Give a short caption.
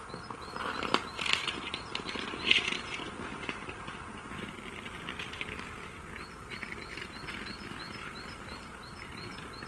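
Natural ice crackling and ticking.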